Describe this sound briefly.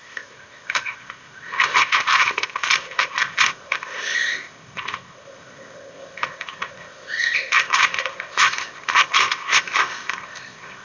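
A plastic 3x3 Rubik's cube being turned by hand: bursts of quick clicking and rattling as the layers are twisted, broken by short pauses.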